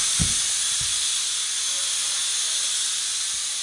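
Air hissing steadily out of a balloon through the drilled bottle cap of a CD balloon hovercraft, the jet that lifts the disc off the floor. A soft low thump about half a second in and another at about a second.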